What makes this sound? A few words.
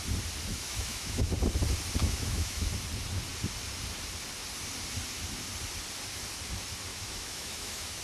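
wind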